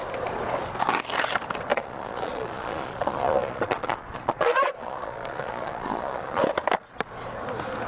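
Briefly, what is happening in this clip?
Skateboard wheels rolling on a concrete skatepark.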